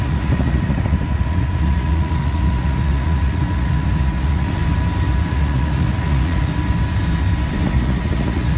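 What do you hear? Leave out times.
A helicopter in flight, heard from on board: a steady, heavy low rumble of rotor and engine with a constant high-pitched whine over it.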